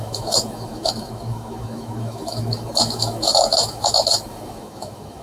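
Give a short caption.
Plastic megaminx puzzle being turned by hand.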